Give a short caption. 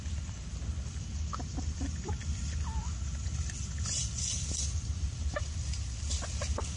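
Hens clucking softly close to the microphone.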